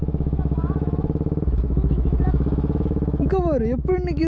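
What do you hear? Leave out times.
Motorcycle engine running steadily at low road speed, heard from on the bike.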